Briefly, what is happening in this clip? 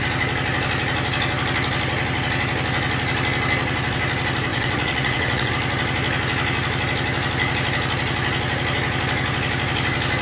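An engine idling steadily: a constant low drone with a fast, even pulse.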